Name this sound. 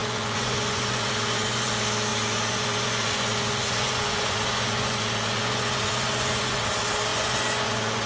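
tractor engine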